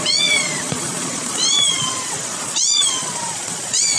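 A cat meowing four times: short, high, arching meows a second or so apart, the third the loudest.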